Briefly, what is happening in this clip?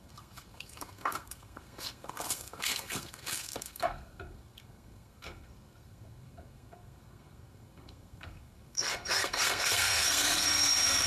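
Cordless drill boring a hole through the metal bracket of a boat-trailer swing-away tongue.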